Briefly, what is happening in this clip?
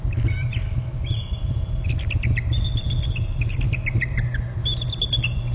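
Bald eagles trilling.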